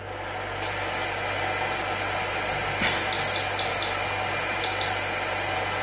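Touch controls of a glass-top hob beeping: short high pips in pairs, three times between about three and four and a half seconds in, as it is switched on and set. A click about half a second in is followed by a steady running noise from the hob.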